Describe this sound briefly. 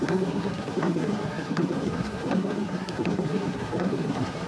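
Heavy rain pouring down, a steady rushing noise.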